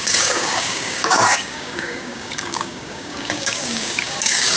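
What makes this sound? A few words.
frying pan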